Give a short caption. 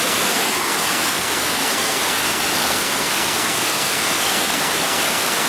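Waterfall pouring over rock into a plunge pool: a steady, dense rush of water.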